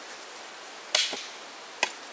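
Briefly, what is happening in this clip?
Repeated sharp knocks of a tool striking wood, irregularly spaced.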